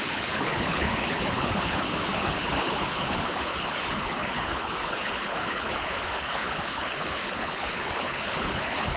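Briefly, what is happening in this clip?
Ocean surf breaking and washing up the beach.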